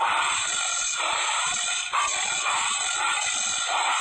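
Recorded anteater call: a loud, continuous, noisy vocalisation with a brief dip near the middle.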